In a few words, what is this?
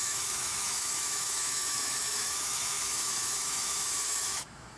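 drill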